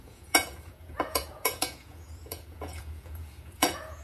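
Metal fork and knife clinking and scraping on a plate while cutting a breaded cutlet: a handful of short sharp clicks, the loudest about half a second in and near the end, over a faint low steady hum.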